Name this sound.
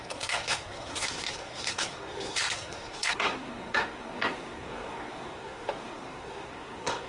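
spoon and bowl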